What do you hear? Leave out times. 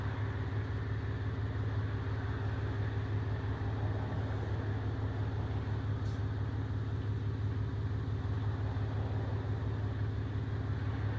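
Alexander Dennis Enviro400 MMC double-decker bus idling steadily at a stop, heard from inside the lower deck.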